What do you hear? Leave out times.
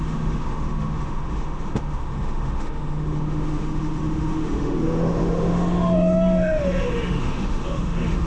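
Turbocharged 2.0-litre four-cylinder engine of a 500 bhp Mk7 Golf GTI under hard acceleration, its pitch climbing in several runs and dropping back between them as it goes up through the gears, over heavy road noise.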